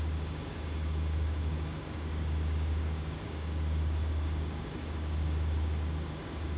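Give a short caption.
Diesel engines of a standing State Railway of Thailand passenger train idling.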